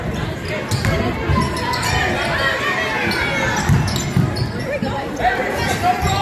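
Crowd chatter in a gym during a basketball game, with a basketball bouncing on the floor several times, the thumps clustered about a half to four and a half seconds in.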